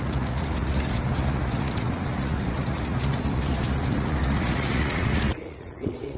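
Wind buffeting a phone's microphone while riding a bicycle, mixed with the rolling noise of the tyres: a steady rushing noise, heaviest in the lows. It cuts off abruptly about five and a half seconds in.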